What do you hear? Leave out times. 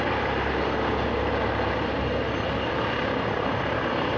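Helicopter in low flight, its turbine engines and rotor running steadily with a slowly falling pitch as it passes and comes in toward the airport.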